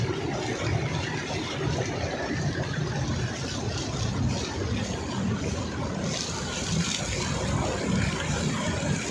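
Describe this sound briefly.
Motor-driven steel paddle wheel lifting canal water, its blades churning and splashing water steadily into a concrete channel, with a motor running steadily underneath.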